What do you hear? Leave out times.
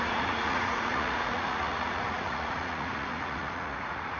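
Airbus A320 jet engines during a landing: a steady jet roar with a faint whine on approach that eases off.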